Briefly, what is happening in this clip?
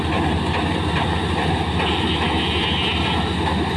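New Holland TC56 combine harvester running steadily under its diesel engine while harvesting sunflowers, a continuous low machine drone with no change in pace.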